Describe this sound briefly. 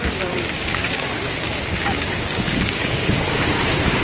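Steady, rain-like hiss of water spraying and falling from a water-park play structure onto the splash pad and pool.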